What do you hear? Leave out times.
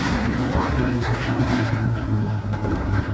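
Inside a Mercedes-Benz Citaro G articulated city bus under way: its engine runs steadily with a low hum, its note drifting up and down as the bus speeds up and slows.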